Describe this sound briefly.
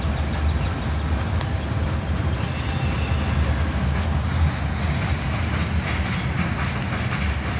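Long Norfolk Southern freight train rolling past: a steady heavy rumble of the passing railcars.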